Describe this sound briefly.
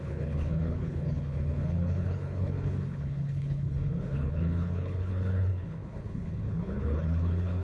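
M113 armoured personnel carrier's engine running under load as it drives and manoeuvres.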